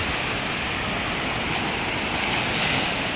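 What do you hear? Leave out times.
Small Lake Michigan waves breaking and washing onto a sandy shore, a steady rushing surf.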